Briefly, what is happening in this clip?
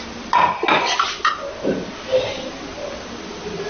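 Stainless-steel mixer-grinder jar being handled and set down on a countertop.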